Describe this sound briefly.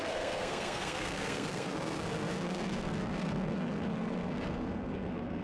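F-15 Eagle fighter taking off on both afterburners: a loud jet roar whose pitch falls as it climbs past and away.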